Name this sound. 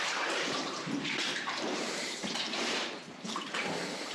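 water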